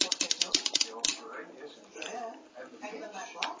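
Fingernails tapping quickly for ASMR, about a dozen sharp taps in a second, then one last tap a moment later.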